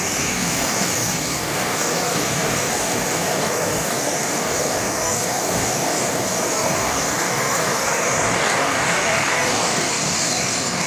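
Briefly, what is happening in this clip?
Kaeser CS 121 100 hp rotary screw air compressor with a rebuilt airend, running on load.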